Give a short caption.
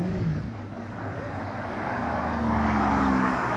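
Race car engine revving up and down again and again as the throttle is worked while the car slides on the ice track.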